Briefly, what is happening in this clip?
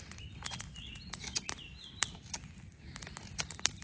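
Woodland birds singing over a low rumble while a wood campfire crackles.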